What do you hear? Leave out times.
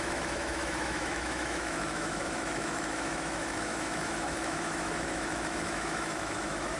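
Suzuki Grand Vitara 2.0 turbodiesel engine running steadily as the 4x4 drives over a rocky dirt track, heard from a camera on the bonnet.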